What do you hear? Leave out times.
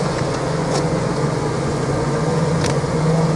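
1997 Jaguar XK8's 4.0-litre AJ-V8 engine idling steadily, heard close up in the open engine bay, with a steady high hiss over the engine note.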